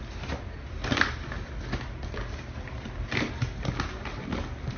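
Dry dog food being scooped: scattered short scrapes and rattling taps, the loudest about a second in, over a steady low hum.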